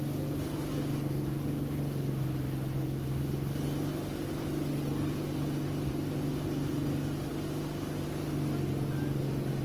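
Steady low hum of a running machine, even in level with no change in pitch.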